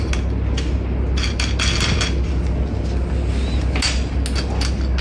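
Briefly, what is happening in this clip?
Light, scattered clicks and rattles of a slotted metal angle bar and its bolt being handled against a plastic bracket and fastened with a star knob.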